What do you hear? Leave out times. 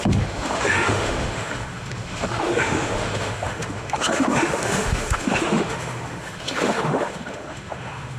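Kayak paddle strokes in slow river water.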